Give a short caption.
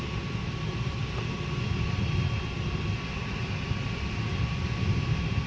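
Steady rush of airflow in a LAK17B FES glider's cockpit in gliding flight, a deep even noise with a faint steady high tone running through it.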